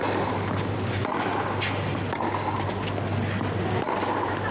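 Tennis ball struck by racquets: a serve and then a baseline rally, a sharp pop roughly every second, over a low steady hum and faint crowd noise.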